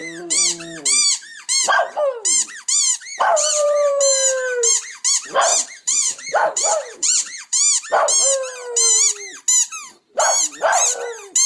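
West Highland White Terrier howling, with long wavering howls that fall in pitch mixed with rapid high yips and short barks.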